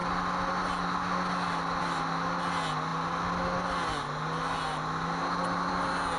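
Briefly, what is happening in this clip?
A small electric motor running steadily with a hum and whir.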